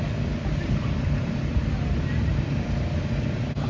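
Steady low rumble of a propane burner firing under a large simmering stockpot.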